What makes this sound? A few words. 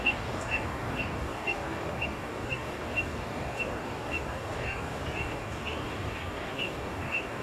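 bird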